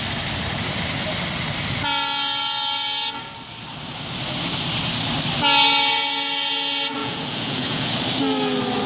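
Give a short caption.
Indian Railways WDM-3A diesel-electric locomotive hauling a passenger train through a station at speed.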